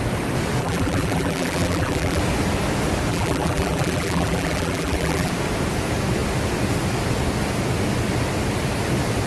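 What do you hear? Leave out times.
Mountain stream water rushing over a small waterfall cascade through channels in smooth bedrock, a steady rush without a break.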